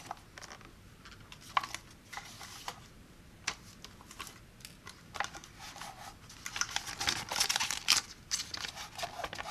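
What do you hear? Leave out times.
Hands handling a new plastic-bodied steam iron: scattered taps and clicks of fingers on its plastic housing.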